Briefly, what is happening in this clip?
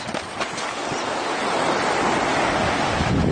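Wind buffeting the microphone over small waves washing up the beach, the noise swelling and easing unevenly.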